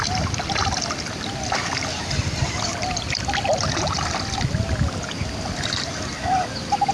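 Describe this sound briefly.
Hooked bighead carp thrashing at the surface while being played on a fishing line, in three separate bouts of splashing, with quieter water lapping between them.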